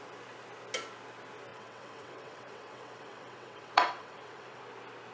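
Metal cooking utensils clinking: a light click about a second in, then a loud, sharp clank of a wire spider strainer against a wok about four seconds in, over a faint steady hiss.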